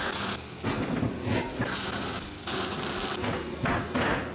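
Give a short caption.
Electric arc welding on a steel square-tube frame.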